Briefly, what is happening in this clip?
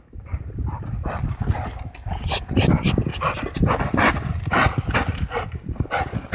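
American pit bull terrier sniffing and breathing close to the microphone, in quick irregular short puffs.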